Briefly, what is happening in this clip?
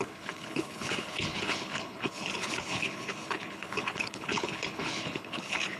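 Close-up eating sounds: chewing and crunching of KFC popcorn chicken and fried Maggi noodles.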